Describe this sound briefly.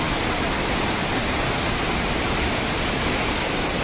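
The steady rush of a huge waterfall, the Devil's Throat of Iguazú Falls, its water falling and crashing into the mist below.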